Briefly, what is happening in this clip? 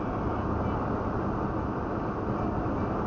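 Steady road and engine noise from a moving vehicle, heard from inside the cabin as a constant low hum with no change in pace.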